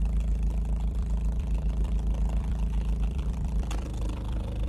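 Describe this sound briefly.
Case 480D backhoe's diesel engine running steadily, heard from inside the cab.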